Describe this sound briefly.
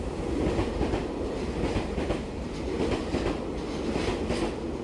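Taiwan Railway EMU3000 electric express train passing through the station at speed.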